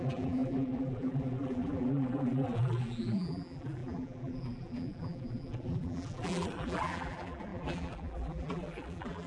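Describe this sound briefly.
The Oreca LMP2 car's Gibson V8 idling with a low, steady drone.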